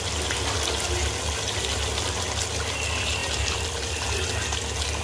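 Thick coconut milk pouring in a steady stream from a carton onto braised meat in a large enamel pot, over a steady low hum.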